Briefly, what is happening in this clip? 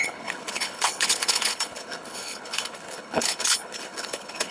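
Irregular metallic clinks and clanks of a handmade steel camping stove's parts being handled: the lid and a rack of metal tubes knocking against the stove body as they are lifted out and set down.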